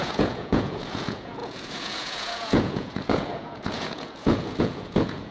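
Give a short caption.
Aerial fireworks display: a rapid, irregular string of sharp bangs from bursting fireworks.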